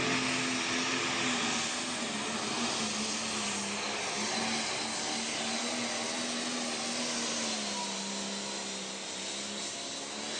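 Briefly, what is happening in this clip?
Limited pro stock pulling tractor's turbocharged diesel engine running hard at high, steady revs under load down the track.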